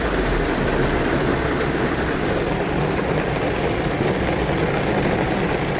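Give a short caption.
Heavy rain drumming on a car's roof and windscreen, heard from inside the cabin.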